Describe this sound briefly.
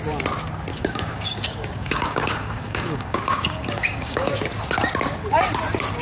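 Sharp, irregular pops of pickleball paddles striking the plastic ball in rallies on this and neighbouring courts.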